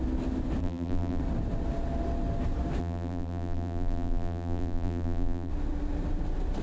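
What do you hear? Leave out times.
Heritage diesel train running along the line, heard from the driver's cab.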